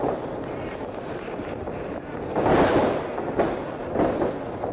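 Wrestlers' bodies hitting a wrestling ring mat: a loud, booming slam about two and a half seconds in, with lighter thuds before and after it.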